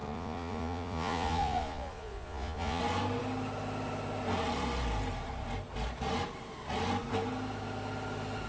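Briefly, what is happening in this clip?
Diesel engine of an 8x8 trial truck revving up and down repeatedly under load as it drives through deep muddy water, its pitch rising and falling in long sweeps.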